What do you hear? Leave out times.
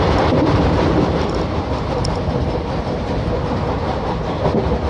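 Passenger train running on the track, heard from on board: a steady rumble with a few rail-joint clicks.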